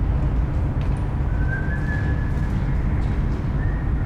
Mollstr. / Keibelstr., Berlin, Deutschland - downtown residential area, evening yard ambience
building block between Mollstr and Keibelstr, Berlin, inner yard, late summer evening, darkness, some voices, a siren very loud, people walking dogs, distant traffic noise, redundant
(Sony PCM D50, Primo EM172)